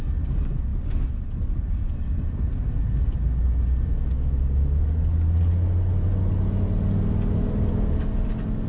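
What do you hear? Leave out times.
Steady engine and road rumble inside a moving ambulance's cab.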